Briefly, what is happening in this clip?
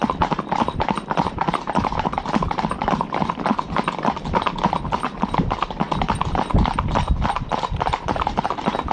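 Several ridden horses' hooves clip-clopping on a tarmac lane in a quick, uneven patter of overlapping strikes.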